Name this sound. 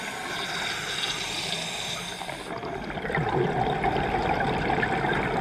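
scuba bubbles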